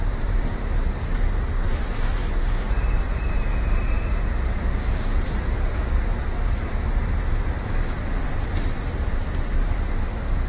龜山區公西里, Taoyuan City - Outside the hospital
Outside the hospital
Sony PCM D50+ Soundman OKM II
Guishan District, Taoyuan City, Taiwan, 4 July 2012, ~08:00